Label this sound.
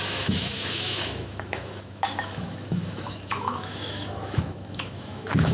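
pouring liquid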